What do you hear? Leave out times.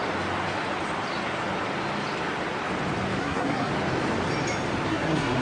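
Steady street ambience: an even wash of traffic noise with no single sound standing out.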